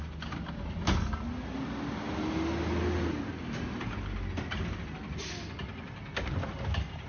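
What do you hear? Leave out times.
Garbage truck with a Curotto-Can cart arm emptying a wheeled cart: the engine runs up in pitch several times to drive the hydraulics, and the arm and cart clank and bang as the cart is lifted, shaken out and set back down.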